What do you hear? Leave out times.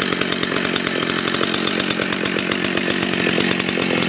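Husqvarna 61 two-stroke chainsaw engine idling steadily, its pitch drifting slowly a couple of times.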